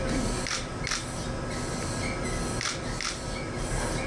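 ANCO MTS shake table running an earthquake simulation under a 5,000-pound stone pinnacle: a steady mechanical noise with faint squeaks, broken by sharp clicks in two pairs, about a second in and near three seconds in.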